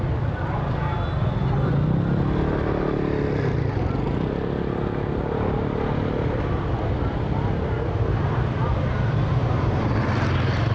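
Street traffic noise, with motorbike engines running nearby and a steady low hum throughout. Voices in the background, and a louder noisy stretch around ten seconds in.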